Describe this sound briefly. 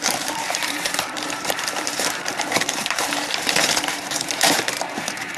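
Yellow padded mailer envelope being handled and opened.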